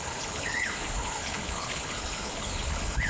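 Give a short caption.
Steady high-pitched chorus of insects droning in the jungle roadside vegetation.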